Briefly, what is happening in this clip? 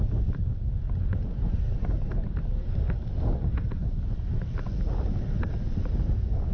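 Steady heavy wind rumble buffeting the microphone of a handlebar-mounted camera on a road bike moving at speed.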